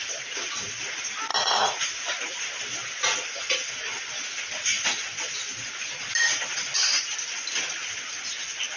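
Tap water running steadily into a stainless steel sink while dishes are rinsed, with ceramic bowls and plates clinking against each other and the sink several times.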